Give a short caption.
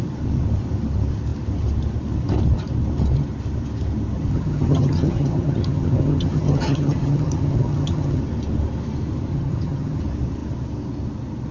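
Steady low rumble of a car's engine and tyres on asphalt, heard from inside the cabin while driving at a steady pace.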